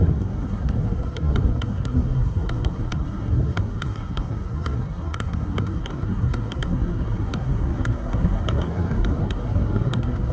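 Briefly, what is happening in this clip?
Steady wind and road rumble on a handlebar-mounted action camera while a road bike rolls along at speed, with many small clicks and rattles from the bike and mount.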